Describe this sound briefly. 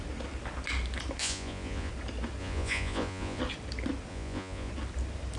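Close-miked mouth sounds of eating pickled raw crab: chewing, sucking and biting, with sharp wet clicks and crunches.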